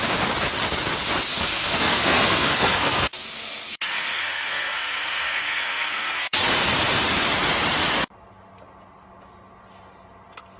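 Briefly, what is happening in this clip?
A 280 W laser cutter cutting 23 mm plywood, with a loud steady hiss of air at the cutting head.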